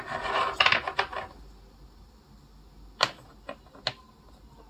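Painted miniatures on round bases being slid and set down on a cutting mat: a brief scrape and rustle with a couple of clicks, then three light separate taps a few seconds in.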